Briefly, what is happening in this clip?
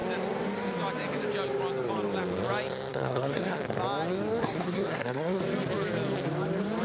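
Several rallycross supercars racing in a close pack, their engines revving hard with pitches rising and falling through gear changes and corners.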